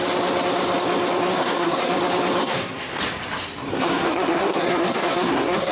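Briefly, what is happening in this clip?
Fully automatic chain link fence weaving machine running: a fast mechanical clatter over a steady motor hum.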